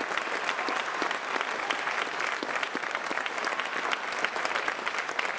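Crowd applauding: many hands clapping in a dense, steady stream.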